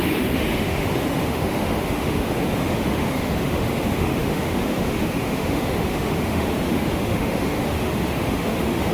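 Water rushing over a low concrete dam spillway on a river: a steady, even rushing noise.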